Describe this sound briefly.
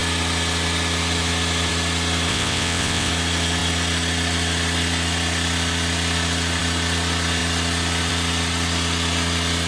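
Self-propelled root-crop harvester running: a steady, unchanging mechanical drone with a low hum and a hiss over it.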